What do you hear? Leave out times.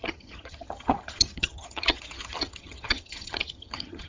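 Close-miked chewing of a flaky raspberry-filled cronut: dense crackling crunches of the pastry layers.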